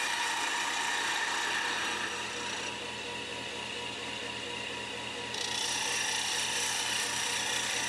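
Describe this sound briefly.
Wood lathe spinning a thin lacewood spindle while a hand-held turning tool cuts it: a steady scraping hiss of the cut over the lathe motor's hum, broken by many brief pauses as the tool comes off the wood.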